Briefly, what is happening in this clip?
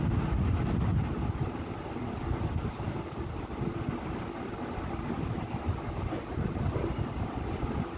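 Low, uneven rumbling noise with no speech.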